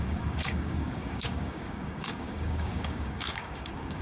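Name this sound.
slime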